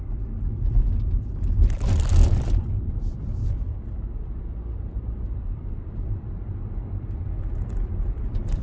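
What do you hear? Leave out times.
Road and drivetrain noise heard inside a Kia Seltos cabin while it drives and gathers speed: a steady low rumble, broken by a few short whooshing bursts.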